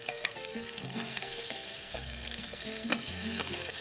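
Piccata cutlets sizzling as they fry in a pan, with sharp clicks of metal tongs against the pan as the pieces are lifted out.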